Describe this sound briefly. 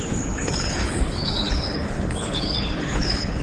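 Several woodland birds singing, a steady run of short high chirps repeating throughout, over a low steady rumble and soft footsteps on a dirt path.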